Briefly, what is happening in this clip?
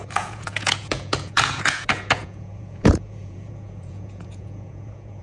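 Foil candy-egg wrapper crinkling and tearing as it is peeled off in a quick run of crackles.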